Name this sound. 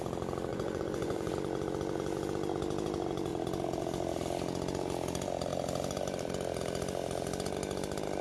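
chainsaw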